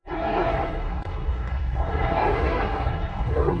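Norfolk Southern diesel locomotive's air horn sounding a multi-note chord in two long blasts, over the steady low rumble of the approaching train. The sound starts abruptly a quarter second in.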